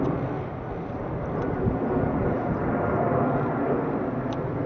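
Jet engines of a KLM twin-engine widebody airliner climbing out overhead after takeoff: a steady, broad rumble that swells and eases slightly.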